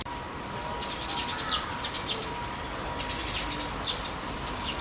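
Small birds chirping: repeated clusters of short, high calls, with a faint steady tone underneath.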